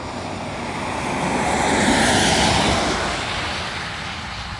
Sound effects > Vehicles
Car driving in Tampere. Recorded with iphone in fall, humid weather.
auto, car, city, field-recording, street, traffic